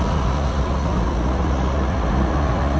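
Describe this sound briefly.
Diesel engine of a John Deere tracked knuckleboom log loader running steadily under load as it handles and loads logs onto a log truck.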